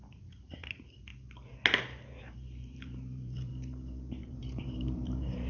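Close-miked eating of Indomie instant fried noodles: chewing and mouth noises, a sharp click about one and a half seconds in, then spoon and chopsticks stirring and scraping the noodles on a plate with small clicks.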